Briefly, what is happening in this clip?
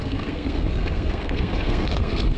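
Mountain bike riding over dirt singletrack, heard from the moving bike: a steady rolling rattle with many small knocks and clatters from the tyres and bike over the rough trail, and a low rumble of wind on the microphone.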